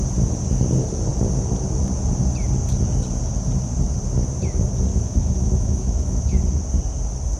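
Rainforest ambience: a steady high insect drone over a low rumble, with a short falling chirp three times, about two seconds apart.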